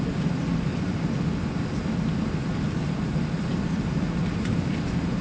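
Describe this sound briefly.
Steady low rumble inside an Airbus A380-800 cabin as it taxis: the engines at taxi power and the cabin air.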